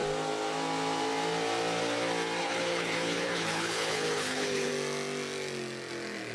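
Pulling truck's engine running hard at high revs during a pull, its pitch holding nearly steady with slight wavering and getting a little quieter over the last couple of seconds.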